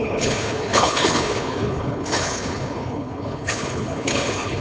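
Sharp racket-on-shuttlecock hits ringing out in a large, echoing sports hall: about five smacks at uneven gaps of roughly a second.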